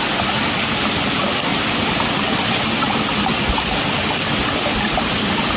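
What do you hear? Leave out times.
Water pouring steadily from a pipe spout into a small rock-lined garden pond, a continuous trickling splash.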